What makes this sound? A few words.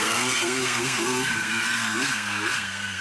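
ATV engine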